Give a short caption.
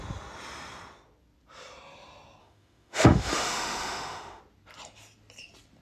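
A man breathing out hard in three long, noisy puffs.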